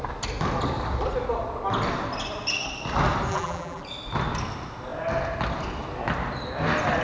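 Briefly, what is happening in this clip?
A volleyball being hit and bouncing on a wooden gym floor: repeated sharp thuds, with players' voices calling out in a reverberant hall.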